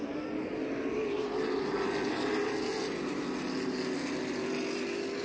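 A pack of NASCAR Cup Series stock cars' V8 engines running past at speed, blending into one loud, steady drone whose pitches sag slowly as they go by.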